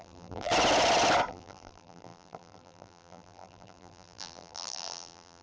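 Airsoft rifle firing full-auto bursts: a very loud burst of under a second, about half a second in, then a weaker burst around four and a half seconds in.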